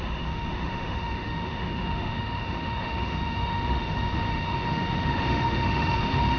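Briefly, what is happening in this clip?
CRH Hexie high-speed electric train pulling into the platform.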